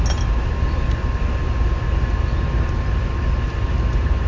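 Steady low outdoor rumble with a faint constant hum, and two light clicks of small tie-down hardware handled in the hands, one just after the start and one near the end.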